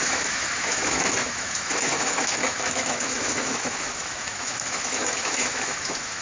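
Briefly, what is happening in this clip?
Steady rain falling on wet ground and foliage, with frequent sharp drops tapping close by.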